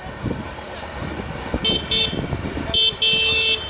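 Diesel locomotive horn sounding four blasts about two seconds in: two short, another short, then a longer one. Trains rumble steadily underneath.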